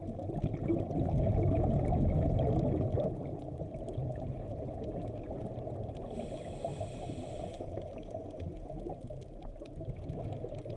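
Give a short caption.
Scuba diver breathing through a regulator, heard underwater.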